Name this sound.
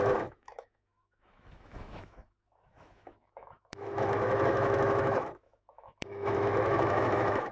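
overlocker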